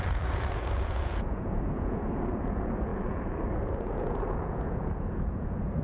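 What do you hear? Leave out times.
Jet noise from A-10 Thunderbolt II aircraft and their twin TF34 turbofan engines, a steady low rumble across the airfield.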